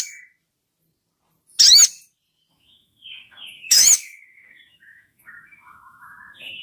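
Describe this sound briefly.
Olive-backed sunbird (sogok ontong) calling.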